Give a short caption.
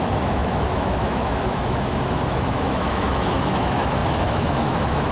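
Street traffic: vehicles passing on a cobblestone street.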